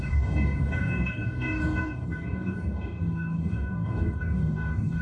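Amusement-park ride train's whistle sounding one long, steady multi-tone blast lasting about five seconds, over the low rumble of the train running.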